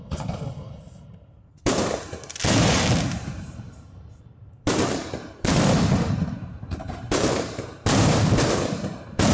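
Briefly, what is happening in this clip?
Consumer canister shell fireworks firing and bursting.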